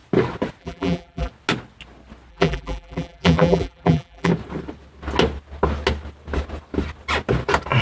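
Irregular clicks, knocks and rattles of hands unclipping and pulling loose a car's plastic air intake hose and air filter housing, with the engine off.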